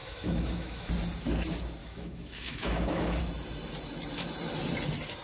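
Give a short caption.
Spectacled cobra hissing in several short, forceful bursts, a defensive hiss from a snake with its hood spread.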